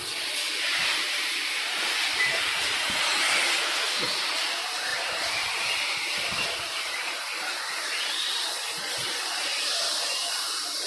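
1/8-scale electric RC buggies running on the track: a steady hiss of tyres and electric motors, with faint rising and falling whines as the cars speed up and slow down.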